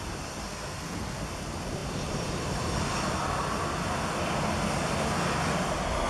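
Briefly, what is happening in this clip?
Boeing 737-700's CFM56 turbofan engines whining and rumbling at low power as the airliner taxis past on the runway.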